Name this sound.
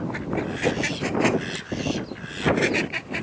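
duck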